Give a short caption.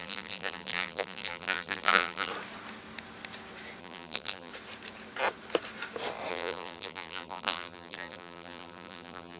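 An American Eskimo dog chewing and tearing a cardboard toilet paper roll.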